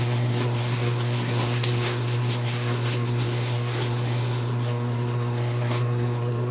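A steady low hum with faint rustling and small clicks of things being handled.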